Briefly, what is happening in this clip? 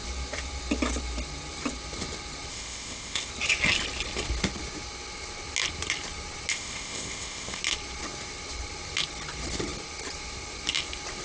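Fresh green pea pods being split open by hand and the peas dropping into a plastic bowl.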